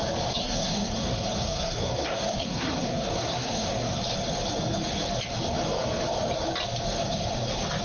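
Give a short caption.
Fried Hokkien noodles frying: a steady sizzling hiss over a low rumble, with scattered sharp clicks.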